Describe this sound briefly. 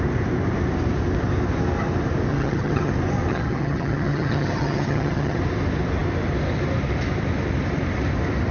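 Car ferry's engines running under way: a loud, steady low drone with a constant hum in it.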